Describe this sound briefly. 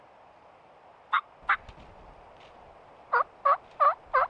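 Turkey clucks and yelps.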